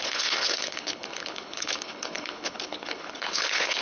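Clear cellophane gift bags crinkling as they are handled, with crackling in the first second and again near the end, quieter in between.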